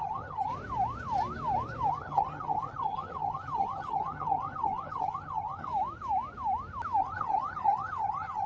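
Ambulance siren on a fast up-and-down yelp, about three sweeps a second, running steadily and a little louder near the end.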